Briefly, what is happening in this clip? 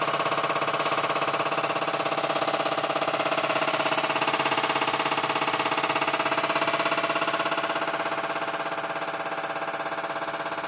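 Nantai NTS709 common-rail injector test bench running a diesel injector test, a steady mechanical running sound with steady tones.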